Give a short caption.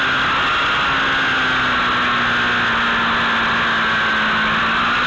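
Motorcycle engine running at speed under loud wind rush on an onboard camera's microphone.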